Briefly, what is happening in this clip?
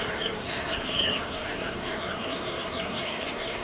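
Small birds chirping in quick, varied notes over a steady hum.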